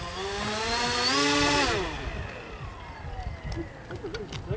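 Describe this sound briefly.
Twin electric motors of a hex-wing RC plane throttled up.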